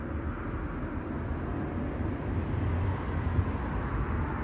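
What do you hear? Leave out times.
Steady background rumble of road traffic, with no distinct events.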